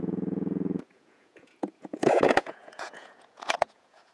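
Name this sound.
motorcycle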